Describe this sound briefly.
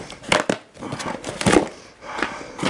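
Brown packing paper crinkling and rustling.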